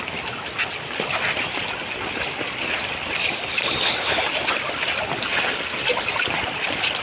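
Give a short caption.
Shallow water running in a small concrete irrigation channel, a steady rush.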